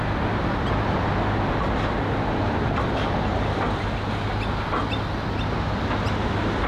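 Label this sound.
tram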